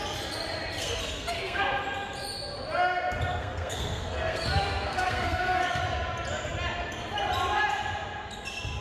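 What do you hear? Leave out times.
Live basketball game in a large, echoing gym: voices call out on and off over the ball bouncing on the hardwood court.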